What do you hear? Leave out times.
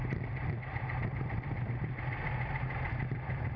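Wind rushing over an action camera's microphone on a road bike descending at speed: a loud, steady rush. A higher whirring sound comes and goes a few times.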